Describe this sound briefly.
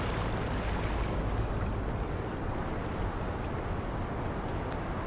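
Steady outdoor ambience of a tidal harbour: an even low rumble and hiss with a few faint ticks.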